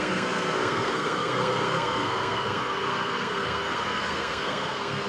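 Steady street background noise: a continuous hum and hiss with a few faint steady tones and no distinct events.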